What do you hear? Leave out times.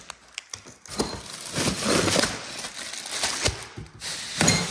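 Parts of a flat-pack rolling cart being unpacked and handled.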